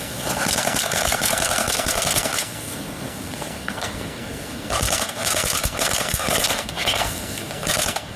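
Airsoft rifles firing fully automatic bursts, a rapid clatter of shots: one long burst about half a second in, another after a pause of about two seconds, then two short bursts near the end.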